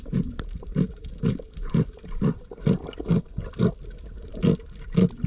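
Underwater, heard through an action camera's waterproof housing: a steady run of low thuds, a little more than two a second, over a low rumble of moving water.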